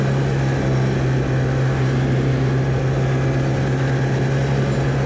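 Ski-Doo snowmobile's two-stroke engine running under way at a steady, unchanging pitch.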